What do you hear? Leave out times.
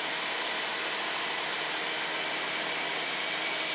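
Steady engine and propeller noise of a 1978 Cessna 172N in cruise, with its four-cylinder Lycoming engine, heard through the headset intercom as an even hiss with faint steady hums underneath. Nothing changes throughout.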